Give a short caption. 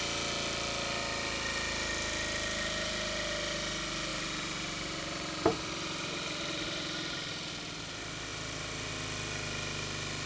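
Gasparin G63V12 twelve-cylinder 90° V CO2 model-airplane motor running with its propeller spinning, a steady buzzing run.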